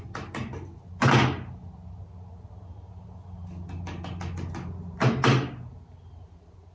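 Table saw rip fence being adjusted by hand: a few light clicks, a loud metal clunk about a second in, a cluster of clicks around four seconds, then two more loud clunks just after five seconds. A low steady hum runs underneath.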